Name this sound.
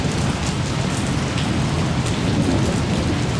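rain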